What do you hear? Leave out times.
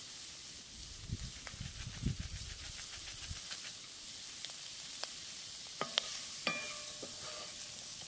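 Diced onions and pomegranate seeds sizzling in a black metal pan over a fire.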